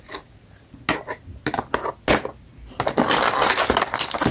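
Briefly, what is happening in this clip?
Clear plastic doll packaging crinkling and rustling as hands work at it, with scattered crackles.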